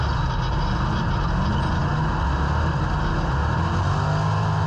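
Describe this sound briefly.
Dirt-track stock car's engine, loud from inside the stripped cockpit, running hard through a race.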